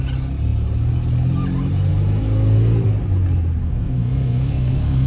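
The 1987 Dodge Ram 50's carbureted 2.6-litre four-cylinder engine, heard from inside the cab while driving. It revs up, falls away about three seconds in as a gear is changed on the five-speed manual, then pulls steadily again.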